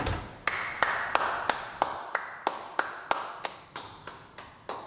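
A thud, then slow, steady hand clapping, about three claps a second.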